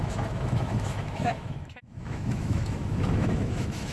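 Road and engine noise inside a car driving a rough, winding mountain road: a steady low rumble with scattered knocks. It drops out completely for an instant about halfway through.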